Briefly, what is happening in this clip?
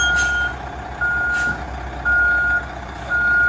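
1993 Ford LS8000F diesel dump truck engine idling steadily.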